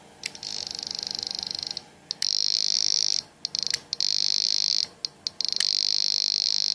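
A homemade sensitive conductance-and-resistance detector gives a high buzzing tone from its speaker. The tone is fainter for the first couple of seconds, then grows louder and cuts in and out several times as electrodes are pressed against a plastic breadboard's metal rails. The change in tone shows stray conduction between the rails through the breadboard.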